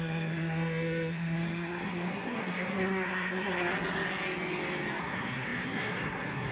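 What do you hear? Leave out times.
Several mini stock race cars running laps on a short oval. Their overlapping engine notes rise and fall as they accelerate and lift.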